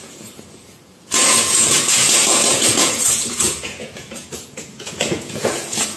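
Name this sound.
cat food bowl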